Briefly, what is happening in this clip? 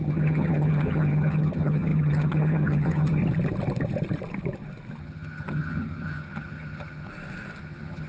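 Scuba diver breathing through a regulator, heard underwater.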